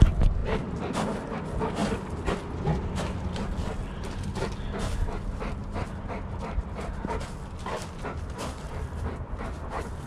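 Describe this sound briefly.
A dog panting while it pushes through dry brush, with rapid crackling and rustling of twigs and fallen leaves throughout.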